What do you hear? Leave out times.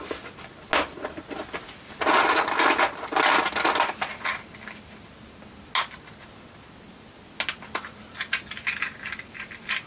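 Small hard plastic parts being handled: a clear plastic box of spare blade fuses opened and fuses picked through.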